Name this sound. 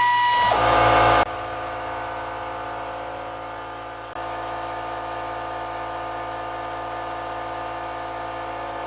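power tool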